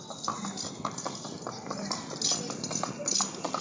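Horse's hooves striking asphalt at a trot: a quick, irregular run of sharp clip-clops, about three or four a second.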